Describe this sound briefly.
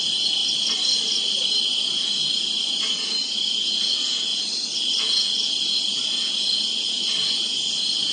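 Night insect chorus of crickets and other insects.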